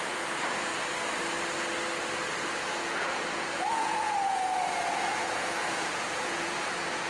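Diesel engine of an old FMC Link-Belt crawler crane running steadily with a constant hum. About three and a half seconds in, a short falling whine lasting about a second rises over it and is the loudest sound, with a single knock just before.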